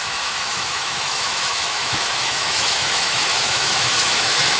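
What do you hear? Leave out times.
Steam tank locomotive approaching along the track, its steam hiss and running noise growing steadily louder, with a few faint knocks.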